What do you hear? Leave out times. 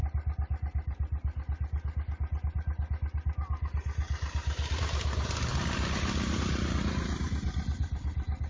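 A motorcycle engine idles with a steady rapid pulse throughout.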